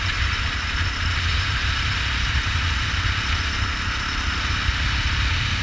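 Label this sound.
go-kart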